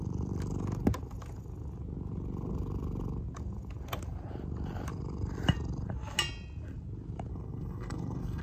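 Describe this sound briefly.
Domestic cat purring as a steady low rumble, under the clicking of keys typed on a computer keyboard.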